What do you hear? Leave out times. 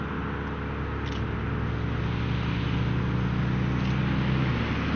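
Diesel-electric freight locomotives, a GE B23-7 and an EMD GP9, working as the train approaches.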